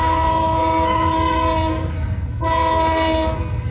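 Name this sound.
freight train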